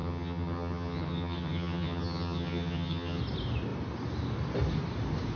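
City street background noise: a steady low rumble of the downtown street, with a small bird chirping a quick run of short notes about one and a half to three and a half seconds in.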